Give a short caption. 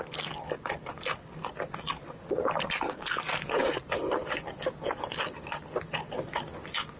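Close-miked chewing of braised pork hock: a steady run of irregular wet mouth clicks and smacks as the meat and skin are bitten and chewed.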